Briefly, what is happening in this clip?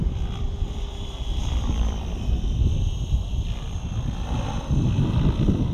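Electric Align T-Rex 760X RC helicopter in flight.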